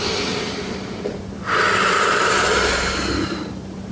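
A woman breathing through her mouth while holding an abdominal Pilates exercise: a short, faint breath, then a louder breath out lasting about two seconds.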